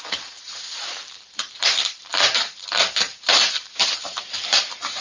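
Plastic packaging wrap crinkling and tearing as it is pulled off by hand, quiet at first, then a quick irregular series of sharp rustles from about one and a half seconds in.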